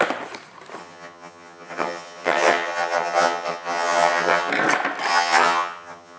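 Small cardboard box being opened and unpacked by hand: card scraping and rustling against card, with a few sharp taps as the box and its contents are handled.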